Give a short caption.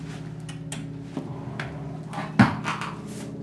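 Horse's shod hooves knocking and scraping on a concrete stable floor as its feet are lifted and set down, a string of irregular sharp clacks, several of them loud, over a steady low hum.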